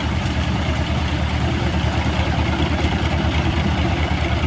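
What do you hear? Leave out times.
Massey Ferguson 245 DI tractor's three-cylinder diesel engine running at a steady speed, driving a multicrop thresher whose drum and sieves add a steady noisy din as it threshes.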